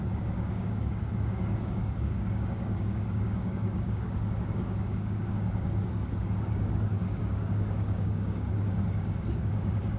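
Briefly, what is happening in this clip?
Steady low rumble of a DART electric light rail train running along the track, heard from on board.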